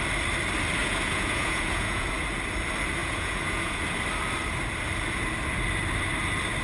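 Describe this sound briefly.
Paragliding variometer beeping in runs of short, evenly spaced beeps, the pitch stepping up and falling back, which signals the glider climbing in ridge lift. Under it, steady wind rush on the microphone from the airflow.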